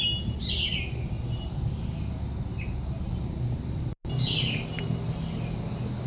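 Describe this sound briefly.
Wild birds calling in forest: short high chirps and repeated two-note calls, some in quick clusters, over a faint steady background hum.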